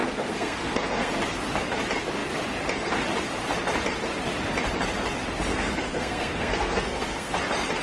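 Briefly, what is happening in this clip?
A car carrier freight train's covered wagons rolling past, their wheels clattering steadily over the rail joints.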